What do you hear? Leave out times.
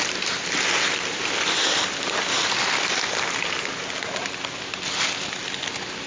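Dry dead leaves and debris rustling and crunching as someone moves into the leaf-lined bed of a debris hut.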